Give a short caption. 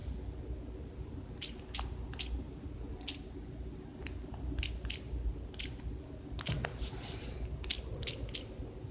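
Irregular sharp clicks of digits being typed on a smartphone's touchscreen keyboard, often in quick runs of two or three, over a faint steady hum.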